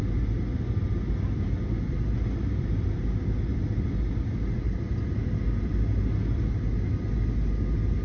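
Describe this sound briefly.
Steady low rumble of engine and airflow inside an airliner cabin on final approach.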